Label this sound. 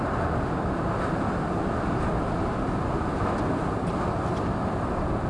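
ship engine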